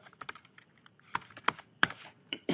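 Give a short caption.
Laptop keyboard keystrokes and clicks, a scattered run of separate taps.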